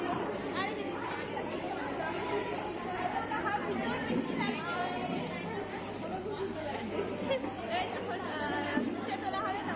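Several people talking at once in a large, echoing hall: continuous overlapping chatter, with no single voice standing out.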